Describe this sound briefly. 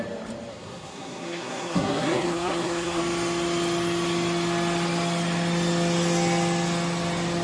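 Hydraulic metal-chip briquetting press at work.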